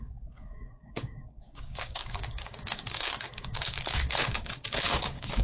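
A foil trading-card pack being torn open, its wrapper crackling and crinkling in a run of tears that starts about one and a half seconds in and is loudest near the end.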